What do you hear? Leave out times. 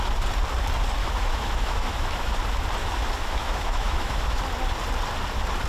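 Wind buffeting the microphone.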